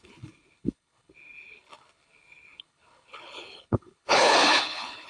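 A man exhales once into a clip-on microphone, a long breathy sigh-like breath out of cigarette smoke about four and a half seconds in, after two faint short clicks.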